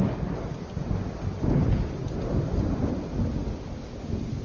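Rain falling with low rolling thunder. The rumble swells about two seconds in, then eases off.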